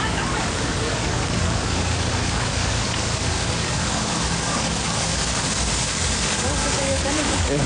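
Slow-moving cars and pickup trucks passing close by, engines running at low speed with a steady low hum, with faint voices of people nearby.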